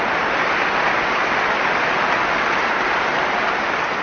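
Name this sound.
applause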